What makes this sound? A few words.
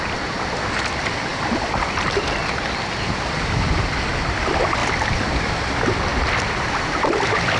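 kayak paddle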